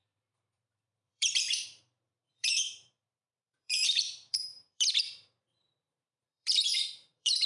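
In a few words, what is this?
lovebird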